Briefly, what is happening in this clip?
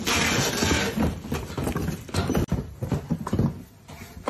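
Bubble wrap and plastic wrapping crinkling and rustling as tins are handled and packed, with irregular light knocks and clicks of the tins.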